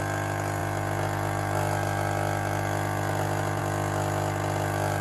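Rancilio Silvia espresso machine's vibratory pump buzzing steadily while it pushes water through the coffee puck during a shot.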